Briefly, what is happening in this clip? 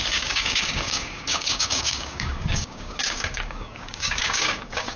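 Scissors snipping through a sheet of paper, cutting out a template, with a quick run of snips and paper rustles.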